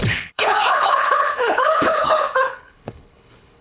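A sharp hand slap on a person's head, then about two seconds of loud, high-pitched vocal outcry that stops before the final second.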